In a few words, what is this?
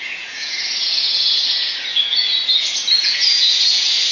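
birds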